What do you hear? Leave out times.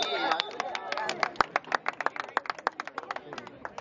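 Spectators clapping.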